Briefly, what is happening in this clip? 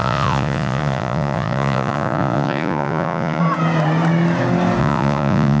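Banger race cars' engines revving hard, their pitch rising and falling, with tyres skidding on the track.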